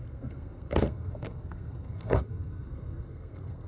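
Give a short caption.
Gorilla tape being peeled and snipped off vinyl siding: scattered sharp crackles and snaps, a handful of them louder, over a steady low rumble.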